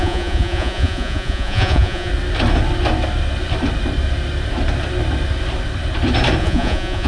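Komatsu hydraulic excavator's diesel engine running steadily under load while the bucket digs soil. Sharp clanks come from the bucket and boom linkage about two and a half seconds in and near the end.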